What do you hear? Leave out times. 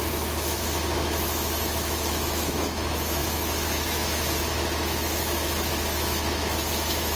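Sawmill machinery running steadily without cutting.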